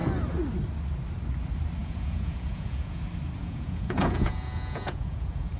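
Power sliding door closer of a 2006 Honda Odyssey running with a steady motor hum as it pulls the already-closed door in too far and strains. About four seconds in it lets go with a sharp clunk, then a second click. The owner traces the overdriving to the latch and closer assembly inside the door needing lubrication.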